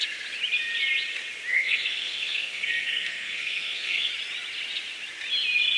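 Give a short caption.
A dense chorus of many birds chirping without pause, short overlapping high calls throughout.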